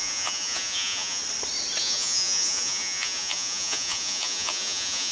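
Forest insects keep up a steady high-pitched drone. About half a dozen short sharp clicks or snaps stand out over it, most of them in the second half.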